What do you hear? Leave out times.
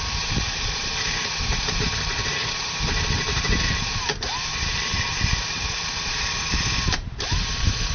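Cordless drill fitted with a small sanding pad, running at a steady speed with an even whine.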